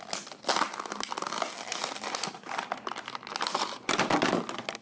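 Clear plastic blister packaging of a diecast toy car crinkling and crackling as it is handled and pried away from its cardboard backing card. There is a louder burst of crackling about four seconds in.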